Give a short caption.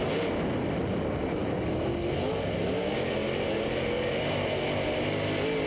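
Dirt oval race car's V8 engine heard from inside the cockpit under racing load.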